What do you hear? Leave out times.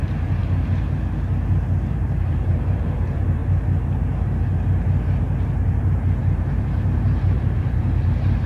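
Steady low rumble of a Great Lakes freighter's engines as the ship moves slowly through the harbour.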